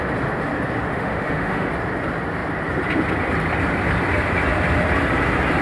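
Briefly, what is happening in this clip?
Alco C424 and C430 diesel locomotives, with their 251-series engines running, passing slowly with a freight train, with the wheels sounding on the rails. The sound is steady and continuous, growing slightly louder as the units come level.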